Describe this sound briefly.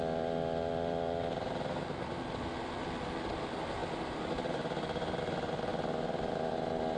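Yamaha SS motorcycle engine running under way.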